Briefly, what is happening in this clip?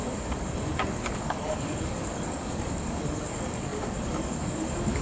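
Crickets trilling steadily in a high, fast, even pulse over low background noise, with a few faint ticks.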